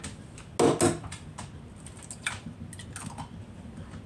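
Egg tapped against the rim of a ceramic bowl: two sharp cracks close together about a second in, then a few fainter clicks of eggshell being handled.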